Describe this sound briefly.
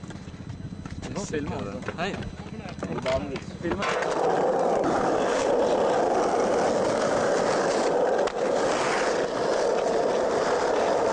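Skateboard wheels rolling on asphalt.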